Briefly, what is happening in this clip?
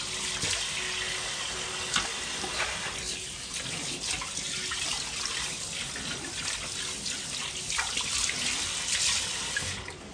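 Washing up at a stainless steel kitchen sink: dishes and a pan knock and clink during scrubbing.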